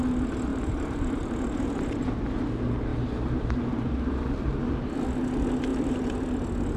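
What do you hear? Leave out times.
Bicycle rolling along a paved city street: steady tyre rumble and wind on the microphone, with a faint high whine that comes and goes.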